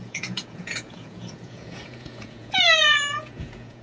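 A cat meows once, a short call falling slightly in pitch about three seconds in. A few soft clicks sound in the first second.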